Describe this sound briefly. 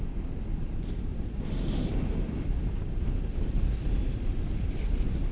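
Wind rushing over an action camera's microphone in flight under a tandem paraglider.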